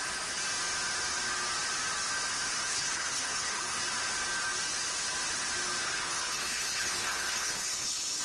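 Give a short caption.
Makita 850-watt angle grinder with a thin cutting disc slicing through the steel wall of a propane gas bottle, loud and steady.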